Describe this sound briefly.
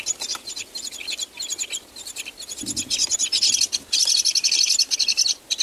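Baby myna nestlings begging.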